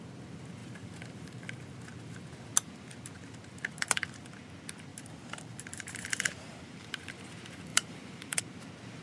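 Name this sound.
screwdriver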